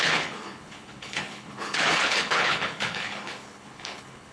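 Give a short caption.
Plastic tarp crinkling and crackling under a cat's paws as it runs and pounces on it, in three bursts with quiet gaps between.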